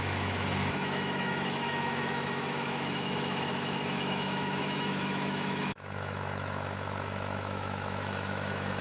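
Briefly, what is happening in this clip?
New Holland 3600-2 tractor's three-cylinder diesel engine running steadily while working a rotavator in a tilled field.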